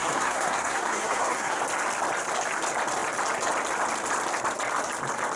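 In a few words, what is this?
applause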